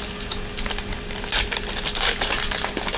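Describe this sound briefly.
Foil trading-card pack wrapper being torn open and crinkled by hand.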